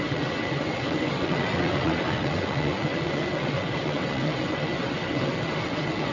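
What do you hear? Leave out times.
Rolled ice cream machine running, its 1 HP R32 refrigeration compressor and condenser fan giving a steady whooshing hum with a thin, high whine over it, as the freezing plate pulls down below −14 degrees.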